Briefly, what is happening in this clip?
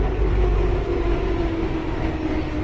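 Budapest Metro line 2 train running in the tunnel, heard from inside the passenger car: a low rumble under a motor whine that slowly falls in pitch and fades a little, as the train slows down.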